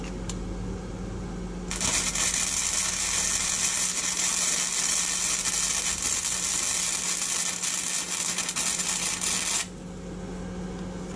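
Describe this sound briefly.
Electric arc welding a brake-hose tab onto a truck's rear axle housing.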